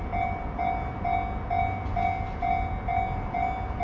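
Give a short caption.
Level crossing warning alarm sounding continuously: one pitched tone repeating in an even, rapid beat, over a steady low rumble.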